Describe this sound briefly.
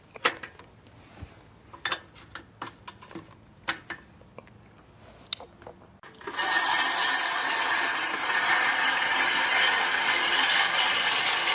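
Sun Joe reel lawn mower.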